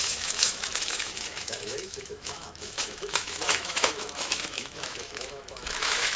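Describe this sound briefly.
Foil wrappers of baseball card packs crinkling and tearing as the packs are opened and the cards handled.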